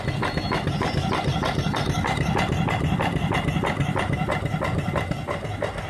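Antique vertical single-cylinder steam engine (2-inch bore, 3-inch stroke) running steadily on live steam, its strokes beating in a fast, even rhythm of several a second.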